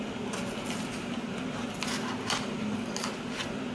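A few small clicks and taps from paper sticker sheets being handled, the sharpest about two and a half seconds in, over a low steady room hum.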